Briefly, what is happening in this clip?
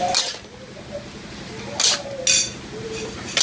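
Metal ladle clanking and scraping against a metal wok while stir-frying greens, about eight sharp knocks at irregular intervals.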